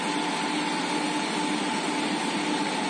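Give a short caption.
Jumbo bag filling machine running with a steady industrial hum.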